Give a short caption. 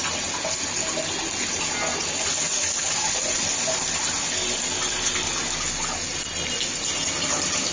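Lentil-batter fritters (piyaju) deep-frying in hot oil: a steady bubbling sizzle that swells louder several times.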